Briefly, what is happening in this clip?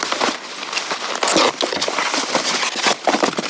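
A folding foam sleeping mat being handled and laid out inside a car: rustling and shuffling with scattered light knocks and clicks, a few of them sharper.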